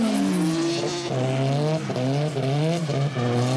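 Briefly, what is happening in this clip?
Drift cars sliding on tarmac: engines revving up and down in long swooping sweeps of pitch, with tyres squealing.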